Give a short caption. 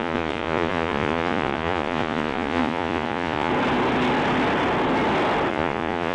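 Steel section rolling mill at work: a loud, steady din of running roll stands and roller tables.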